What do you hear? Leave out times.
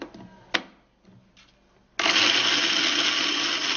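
Groundnuts and water in a countertop blender: water poured into the plastic jar, a few knocks and clicks as the jar is fitted onto the base.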